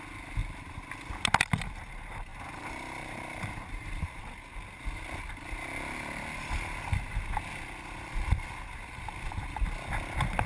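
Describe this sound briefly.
Yamaha WR450F's single-cylinder four-stroke engine running with its pitch rising and falling as the throttle changes while riding off-road, with a few sharp knocks.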